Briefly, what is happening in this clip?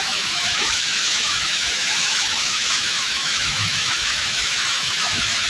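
Steady, even hiss of background noise, with a few faint soft knocks and handling sounds.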